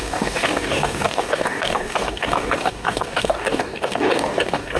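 Dog lapping water from a small pool: a quick, irregular run of wet clicks and small splashes, several a second.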